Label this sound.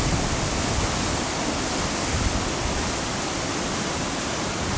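river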